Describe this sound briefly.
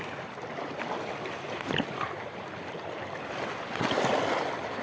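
Small sea waves lapping and washing over shoreline rocks, swelling and easing, with wind on the microphone.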